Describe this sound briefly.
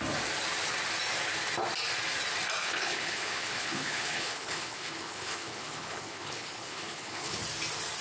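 Crushed tomatoes sizzling in hot olive oil in a red enamelled casserole as a spoon stirs them.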